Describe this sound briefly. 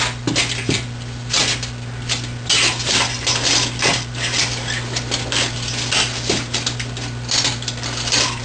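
Heavy leather boots stamping and grinding on the broken pieces of an old word processor: a rapid, irregular run of plastic cracking, crunching, and metal parts and keys clinking and clattering underfoot.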